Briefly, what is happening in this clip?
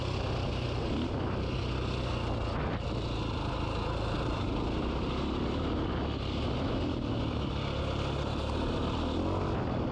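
KTM four-stroke single-cylinder dirt bike engine running under load as it is ridden along a dirt trail, revs rising and falling with the throttle.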